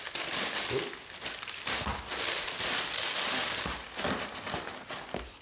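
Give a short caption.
Tissue paper crinkling and rustling in repeated bursts as it is folded over a pair of sneakers in a cardboard shoebox.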